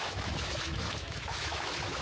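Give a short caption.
Wind gusting on the microphone over a steady rush of water.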